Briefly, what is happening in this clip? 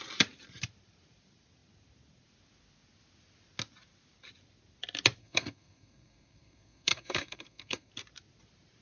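A plastic CD jewel case handled by hand.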